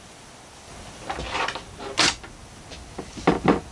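Foam and material rustling as they are handled on a workbench, with a sharp knock about two seconds in and two more knocks about a second and a half later.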